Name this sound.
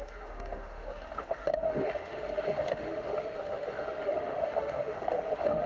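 water current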